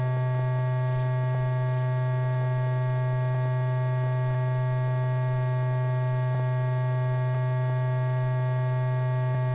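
Steady electrical hum with several fainter steady tones above it and a few faint ticks: the background hum and crackle of an old film soundtrack.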